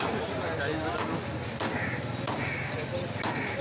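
Meat cleaver chopping chicken on a wooden chopping block: about five sharp chops, roughly one a second and unevenly spaced.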